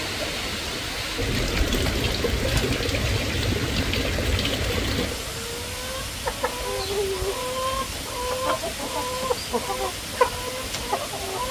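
Chickens clucking, a run of short, even calls through the second half. Before that, for a few seconds, there is a noisy rustling with small clicks.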